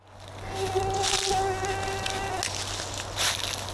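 A mosquito's thin, steady wingbeat whine close to the microphone, held for about two seconds and then cut off by a sharp click.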